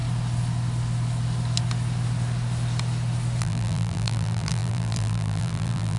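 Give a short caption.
K'nex ball machine running: a steady low hum from its motor-driven lifts.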